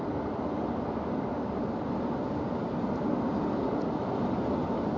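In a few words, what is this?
diesel locomotive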